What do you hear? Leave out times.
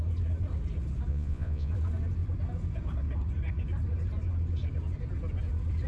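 Tour boat's engines running at cruising speed, a loud, steady low rumble heard from inside the passenger cabin.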